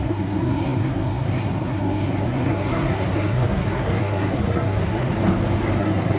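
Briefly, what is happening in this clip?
Electrolux Professional WN6-14 commercial front-loading washer in its wash cycle: the drum turning and the load sloshing through soapy water, over a steady machine hum with one constant tone.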